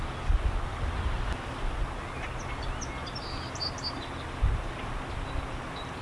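Outdoor background: a steady hiss with an uneven low rumble, and a few faint bird chirps in the middle.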